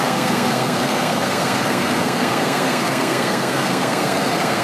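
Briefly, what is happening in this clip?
Caterpillar 3516 V16 diesel engine of a standby generator set running steadily, a loud, even engine noise with a few constant high tones over it.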